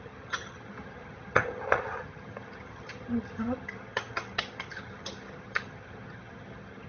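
A metal spoon clinking against a small ceramic bowl: two sharp, ringing clinks about half a second apart, followed by a run of lighter clicks and smacks of eating.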